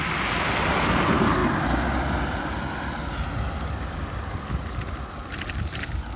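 A car passes close by, its tyre and engine noise swelling to a peak about a second in and then slowly fading, over steady wind rush on the microphone of a moving bicycle rider's phone.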